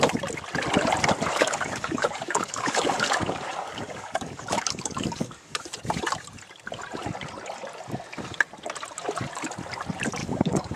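Water splashing and lapping around a homemade canoe as it is paddled, in irregular strokes, with a little wind on the microphone.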